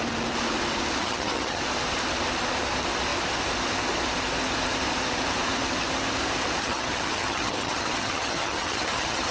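Steady rushing of flowing river water, an even hiss that does not change.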